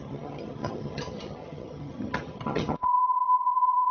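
Dining-table sounds with scattered clicks and clinks of dishes and cutlery. About three seconds in these cut off abruptly, and a loud, steady test-tone beep at one pitch begins, the reference tone that goes with TV colour bars.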